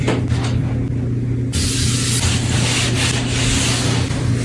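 A spray bottle of Windex glass cleaner spritzing once, about one and a half seconds in, for about half a second, over a low steady hum.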